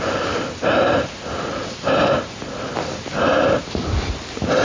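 A man breathing hard close to the microphone: five short breaths, each a little over a second apart.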